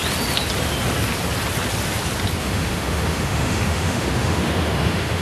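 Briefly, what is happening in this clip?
Steady rain falling.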